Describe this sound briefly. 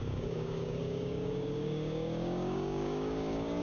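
Aprilia Tuono V4 1100 RR's V4 engine, heard from on the bike with wind rush, accelerating hard through the gears.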